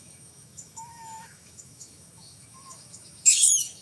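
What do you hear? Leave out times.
Baby macaque giving short, squeaky whimpering calls that rise and fall, scattered through the stretch, with several louder shrill high calls in between. A steady high insect drone runs underneath.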